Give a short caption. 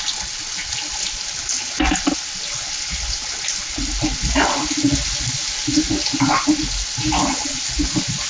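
Broad beans and onions sizzling gently in oil in a non-stick frying pan while a wooden spatula stirs them, scraping over the pan in a run of strokes.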